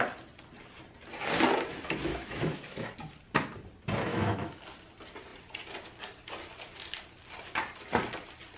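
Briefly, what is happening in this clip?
Unpacking a cardboard box of bakeware by hand: irregular rustling of cardboard and plastic wrap, with knocks and clatter as the metal baking pans are handled and lifted out.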